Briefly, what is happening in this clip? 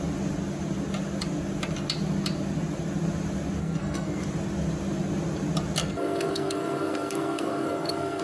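Light metallic clicks and clinks of steel valve-train parts, such as rocker arms, being handled and fitted into a diesel engine's cylinder head, over a steady workshop hum.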